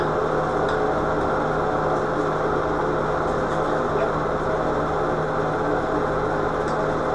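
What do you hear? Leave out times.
A steady mechanical hum runs throughout.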